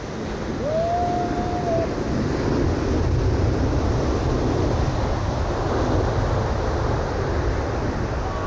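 Ocean surf breaking on a sandy beach, swelling to its loudest about three and a half seconds in as a wave crashes, then easing to a steady wash.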